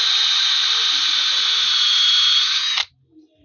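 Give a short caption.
Cordless drill boring into a sailboat's keel.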